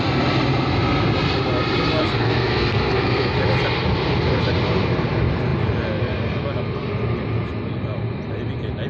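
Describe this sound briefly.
An airplane passing overhead.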